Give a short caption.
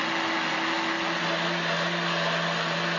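Electric countertop blender running steadily as it purées fresh tomatoes and peppers with a little water.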